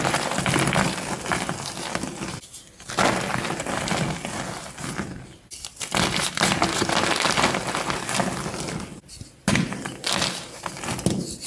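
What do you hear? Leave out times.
Blocks of gym chalk snapped and crushed between bare hands: sharp cracks as pieces break apart.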